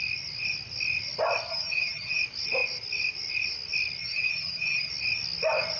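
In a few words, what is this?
cricket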